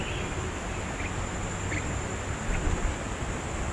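Blue-winged parrotlets (tuins) giving a few short, high chirps, over a steady high-pitched insect buzz and constant low background noise.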